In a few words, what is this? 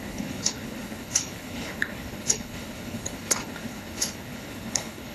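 book pages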